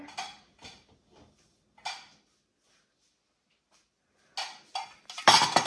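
A few faint knocks, then a cluster of clattering knocks near the end as a clear rectangular container holding two dessert cups is set down on a granite countertop, the cups rattling against the container.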